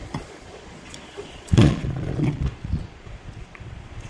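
Tableware being handled during a meal: one sharp knock a little under two seconds in, like a plate or utensil set against the table, followed by softer handling noise, with small clicks and eating sounds around it.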